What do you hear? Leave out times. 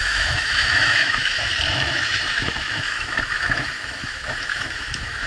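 Skis sliding and scraping over packed snow in a steady hiss, with wind rumbling on the microphone.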